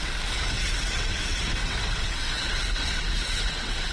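Steady rush of wind and water spray on a Laser dinghy sailing hard in a 15–20 knot wind, with low wind buffeting on the camera.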